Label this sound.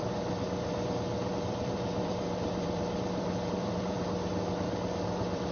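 washing machine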